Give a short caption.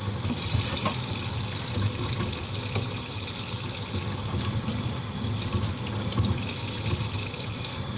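Kitchen tap running steadily into a sink while dishes are washed by hand, with a few sharp clinks of dishes against each other.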